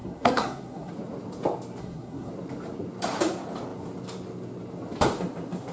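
Off-camera kitchen doors, the freezer's among them, being opened and shut: four separate knocks and thumps spaced a second or more apart, over a low steady hum.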